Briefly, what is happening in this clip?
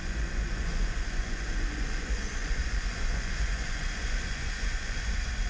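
BMW E36 328is straight-six heard from inside the cabin, accelerating hard through the gears.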